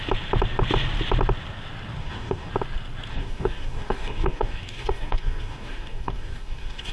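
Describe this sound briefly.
Onboard sound of a bicycle riding a bumpy dirt track: rattles and knocks as the bike and camera mount jolt over the ground, over a low wind rumble on the microphone.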